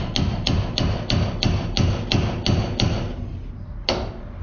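Hammer blows on steel in the sieve-hanger mechanism of a Bizon Rekord combine: about ten quick, evenly spaced ringing metallic strikes, roughly three a second, then a pause and one more strike near the end.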